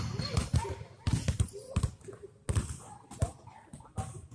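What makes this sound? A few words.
basketball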